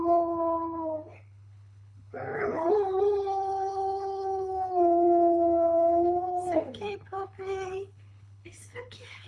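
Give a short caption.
German Shepherd howling.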